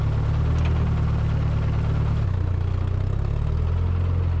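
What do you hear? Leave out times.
1963 Ford 2000 tractor engine running low and steady.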